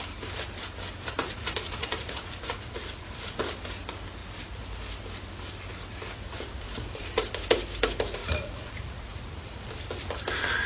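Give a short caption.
Wolf Whiskers two-band badger shaving brush working lather over a face.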